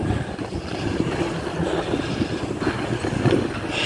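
Wind buffeting a phone microphone, mixed with the low rumble of inline skate wheels rolling over wet pavement.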